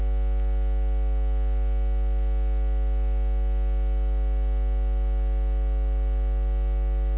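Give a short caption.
Steady low electrical mains hum with a thin high whine above it, unchanging throughout, with no other sound.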